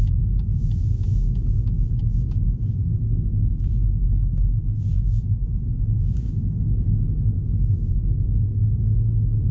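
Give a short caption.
In-cabin sound of a BMW 218i Active Tourer driving slowly in town: a steady low rumble from its 1.5-litre three-cylinder petrol engine and the tyres on the road.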